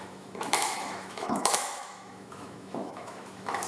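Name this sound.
dog chewing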